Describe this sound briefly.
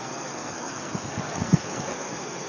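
Insects chirping outdoors in a rapid, steady, high-pitched pulsing, over a soft background hiss.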